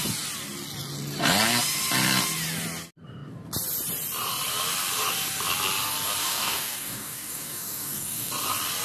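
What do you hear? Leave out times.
Corded electric drill with a small rotary abrasive wheel running against a speaker cone, scuffing old residue off around the centre where the voice coil mounts. The drill runs with a steady hum in several stretches, stopping and restarting, and is quieter and wavering in pitch in the last part.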